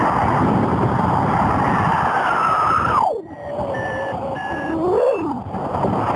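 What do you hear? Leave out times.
Strong wind rushing past a paraglider in flight.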